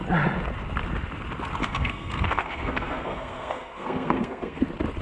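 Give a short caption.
Mountain bike rolling fast down a dirt and rock trail: wind rumbling on the action camera's microphone over tyre noise, with a steady patter of small rattles and knocks from the bike.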